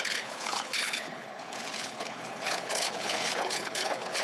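Repeated clattering knocks and bumps at the delivery port of a Dixie Narco Bevmax glass-front vending machine as a bottle is taken out through its plastic push door.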